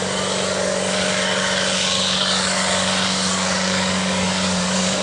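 A competition pulling tractor's engine running loud at a steady, high pitch, with no rise or fall in revs.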